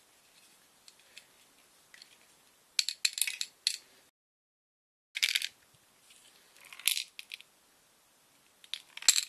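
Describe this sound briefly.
Montana Gold acrylic spray can rattling in short bursts as it is shaken and handled, the mixing ball clacking inside.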